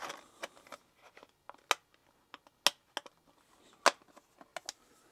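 Clear plastic Blu-ray case being handled and opened: a string of sharp clicks and taps, the loudest about three and four seconds in, with a brief rustle near the start.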